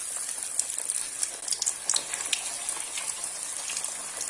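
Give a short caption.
Cornflake-coated chicken legs deep-frying in hot oil: a steady high sizzle with many scattered crackles and pops.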